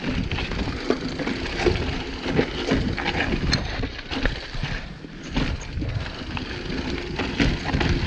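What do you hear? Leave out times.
Mountain bike ridden down a rocky, loose trail: tyres crunching over stones and gravel, with the bike clattering and knocking over each bump in a constant run of sharp clicks.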